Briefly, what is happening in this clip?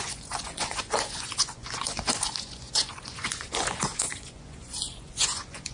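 Hands squeezing, folding and stretching glossy glittery slime: many small clicks and pops.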